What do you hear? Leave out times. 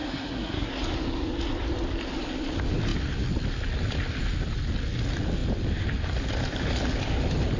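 Mountain bike riding a loose, dusty dirt singletrack: tyres rolling and wind rushing over the camera microphone.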